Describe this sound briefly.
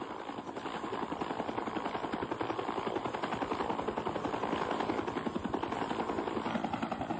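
Helicopter rotor chopping in rapid, steady beats.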